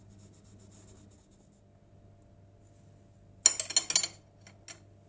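A brief clatter of clicks and scrapes from kitchen utensils on the countertop about three and a half seconds in, then two light clicks, over a faint steady hum. Before it there is faint rustling as a plastic cutter presses into the dough.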